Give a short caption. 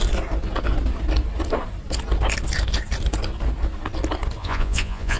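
Close-miked chewing with frequent sharp, irregular crunches and mouth clicks: a person eating rice, fried tofu and raw vegetables with sambal by hand.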